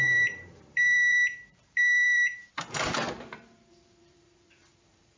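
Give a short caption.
Microwave oven running with a steady hum that winds down in pitch.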